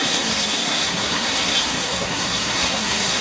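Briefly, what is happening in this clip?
Boeing CH-47 Chinook helicopter's tandem rotors and twin turbine engines running: a loud, steady noise, heaviest low down.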